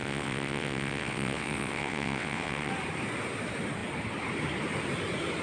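Floodwater from an overflowing lake pouring over a stone weir and churning below it: a steady, loud rush of turbulent water.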